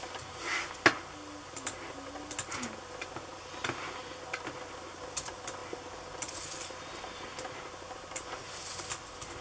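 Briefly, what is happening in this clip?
Irregular key and mouse clicks from typing and clicking on a laptop keyboard and computer mouse.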